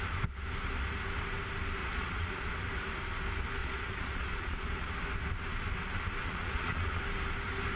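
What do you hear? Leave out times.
Honda motorcycle riding on the freeway.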